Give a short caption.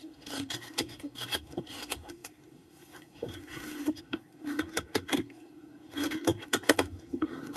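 Carving knife slicing and paring white pine in short, irregular strokes.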